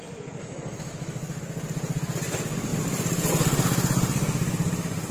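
Motorcycle passing close by, its low, even engine beat growing louder, loudest about four seconds in, then fading away.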